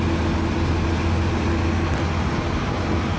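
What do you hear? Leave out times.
Bus engine and road noise heard from inside the bus, a steady low drone with a constant hum as it climbs a mountain road.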